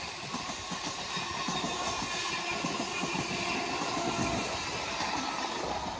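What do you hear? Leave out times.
An ICF MEMU electric multiple-unit train passing close at speed: a steady rumble and rapid clatter of wheels over rail joints.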